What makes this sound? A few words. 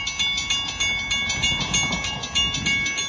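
crossing bell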